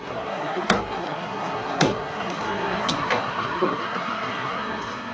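Sawmill machinery running steadily, with sharp wooden and metal knocks about a second apart and a faint steady whine in the second half.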